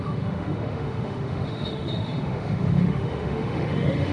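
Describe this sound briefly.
Steady street traffic noise from passing vehicles' engines and tyres at a busy intersection.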